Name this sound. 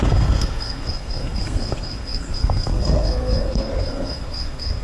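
insect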